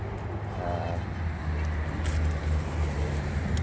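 Low, steady hum of an idling vehicle engine, dropping slightly in pitch about one and a half seconds in, over faint traffic noise.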